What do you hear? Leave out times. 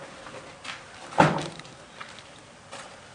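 Scattered short knocks and rustles.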